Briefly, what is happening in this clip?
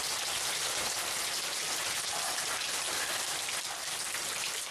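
Steady rain falling: an even hiss of many drops with no breaks.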